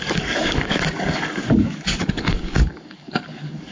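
Canoe being paddled: several sharp knocks and splashy strokes in the first three seconds, then quieter.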